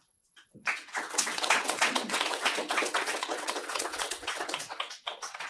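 Audience applauding. It starts about half a second in and thins to scattered claps near the end.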